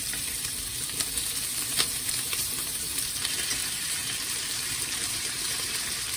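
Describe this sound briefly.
Food sizzling in a frying pan, with a few light clicks of a utensil against the pan.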